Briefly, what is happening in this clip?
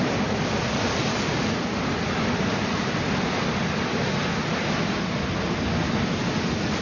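Ocean surf breaking and washing over the boulders of a rock wall, a steady rush of white water, with wind buffeting the microphone.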